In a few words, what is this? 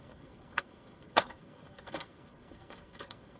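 plastic packaging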